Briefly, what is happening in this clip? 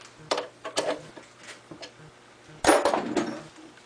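Scattered metal clicks, taps and short scrapes of tooling being handled: a center drill fitted into a tailstock drill chuck and the tailstock slid along the lathe bed.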